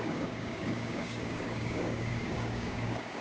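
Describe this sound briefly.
High-pressure washer wand spraying water onto a car's bodywork and wheel: a steady hiss of spray with a steady high whine and a low hum under it.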